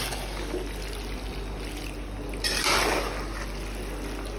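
Metal spoon stirring cooked macaroni in sauce in an aluminium pot: soft wet scraping and shuffling of the pasta, with a sharp clink of the spoon against the pot about three seconds in.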